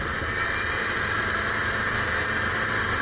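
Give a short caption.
A road vehicle driving, with steady engine, road and wind noise.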